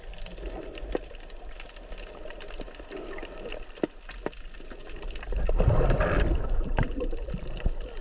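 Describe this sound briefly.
Water sloshing and gurgling around a camera held underwater by a snorkeller, over a steady low rumble, with scattered small clicks.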